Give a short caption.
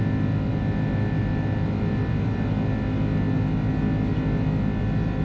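Airbus A330's jet engines droning steadily inside the passenger cabin: several constant tones over a low rumble.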